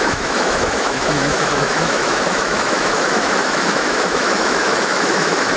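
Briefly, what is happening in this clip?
Fast mountain stream rushing over rocks, a loud, steady flow of white water close by.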